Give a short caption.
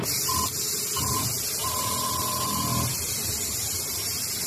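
Automatic whipping sewing machine with a JUKI overlock head running at speed as it stitches around the edge of an oval mop pad.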